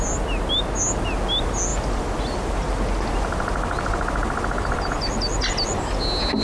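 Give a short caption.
Small birds calling over a faint steady hiss.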